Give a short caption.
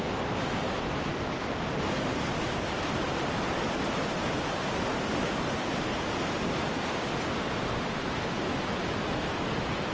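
River whitewater rushing steadily.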